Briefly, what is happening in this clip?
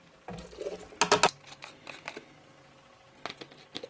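Handling sounds from making bait: a bowl of dough mix scraped and emptied into a mixer bowl.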